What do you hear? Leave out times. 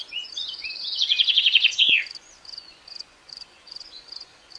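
Evening bird chorus over steadily chirping crickets.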